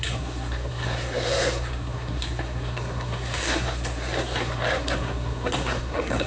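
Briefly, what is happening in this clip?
A person chewing a mouthful of chicken and rice close to the microphone, with many small wet clicks and smacks over a steady low hum.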